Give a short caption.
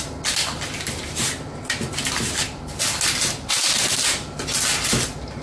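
Hands tucking and pressing yeast-dough strands on a baking-paper-lined tray: irregular soft rustles and scrapes of the paper under the hands.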